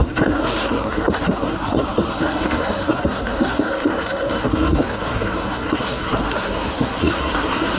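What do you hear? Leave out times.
Sur-Ron Ultra Bee electric dirt bike being ridden on a dirt trail: the electric motor's steady whine, with frequent sharp knocks and rattles from the bike over a low rumble.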